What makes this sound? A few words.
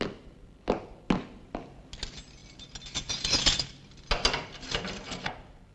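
clatter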